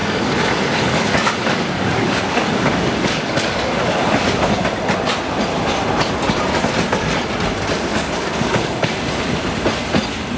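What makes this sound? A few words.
train wagons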